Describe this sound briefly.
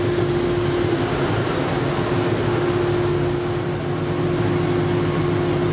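Aprilia RSV4 Factory's 65-degree V4 engine breathing through a Leo Vince slip-on exhaust, running on a dyno.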